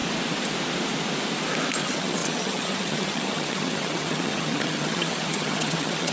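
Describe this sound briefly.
Steady rushing outdoor noise, with two faint clicks.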